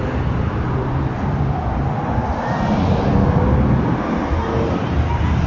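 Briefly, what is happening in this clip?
Cars and a pickup truck passing close by on a wide road.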